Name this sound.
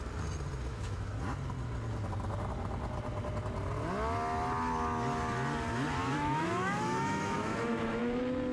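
snowmobile engine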